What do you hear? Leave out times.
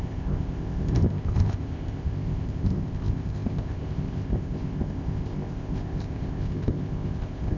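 A car driving slowly on a gravel road, heard from inside the cabin: a steady low rumble of engine and tyres.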